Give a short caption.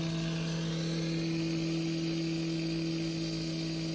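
Two-stroke petrol cut-off saw held at full throttle, its water-fed diamond blade cutting through the tiled concrete wall of a spa.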